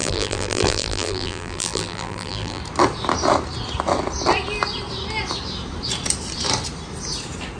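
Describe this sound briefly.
Clear plastic cups and dome lids being handled on a table: sharp clicks and knocks as cups are set down and lids are pressed on.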